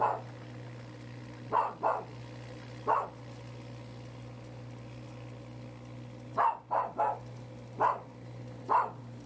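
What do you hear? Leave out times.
A dog barking repeatedly in short bouts of one to three barks, over a steady low hum.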